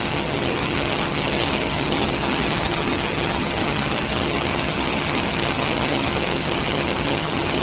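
A swollen, muddy river in flood rushing past in a steady, unbroken torrent of fast floodwater.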